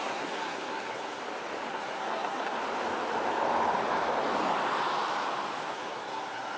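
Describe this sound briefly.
Surf breaking and washing over rocks on a rocky shore.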